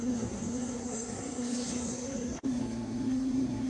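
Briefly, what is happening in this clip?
Car engine and road noise heard from inside the moving car.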